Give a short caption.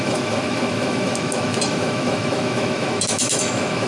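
Ratchet ferrule crimping tool clicking as it is squeezed onto a bootlace ferrule on a wire: a few single clicks.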